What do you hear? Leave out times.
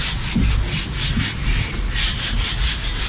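A whiteboard duster rubbing across a whiteboard in quick back-and-forth strokes, erasing it.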